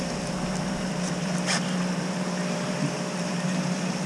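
Boat engine idling with a steady low hum, and one faint click about one and a half seconds in.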